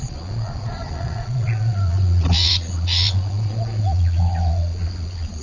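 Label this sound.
nestling birds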